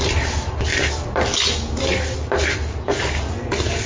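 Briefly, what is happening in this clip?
Wooden spatula stirring and scraping dry rice roasting dark in a pan, the grains rattling against the pan in a dozen or so irregular strokes over a steady low hum.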